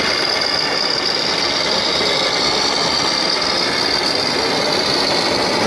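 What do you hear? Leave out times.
Radio-controlled model truck running: a steady engine-like sound with a faint high whine that wavers slightly in pitch.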